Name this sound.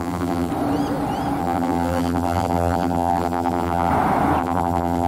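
birds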